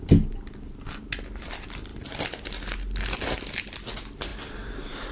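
Plastic shrink-wrap crinkling and tearing as it is peeled off a CD digipak: a rapid run of small crackles, busiest about halfway through.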